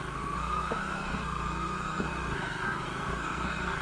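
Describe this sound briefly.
Motorcycle engine running under throttle while the bike is stuck in soft sand. It holds a steady note that rises and falls slightly as the rider works the throttle to get free.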